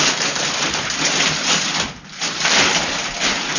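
Clear plastic wrapping on a new bicycle crinkling and rustling as the bike is handled and lifted, in two stretches with a short pause about two seconds in.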